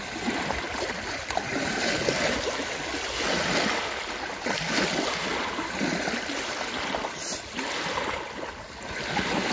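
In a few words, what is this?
lake waves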